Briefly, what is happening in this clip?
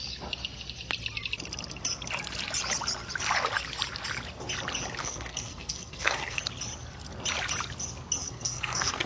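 Shallow water splashing and trickling as a hand gropes through water plants and legs wade through a weedy flooded field, with repeated short splashes and drips.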